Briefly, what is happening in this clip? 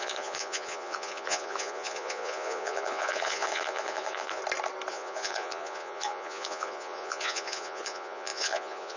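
Scattered small metallic clicks and clinks as a turbo actuator and its bolts are handled and fitted by hand.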